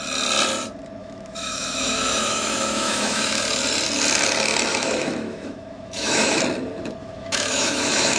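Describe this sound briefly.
Wood lathe running while a tool is held against the spinning wood: a rough scraping noise in repeated passes, broken by short pauses where the tool comes off, over a steady motor hum.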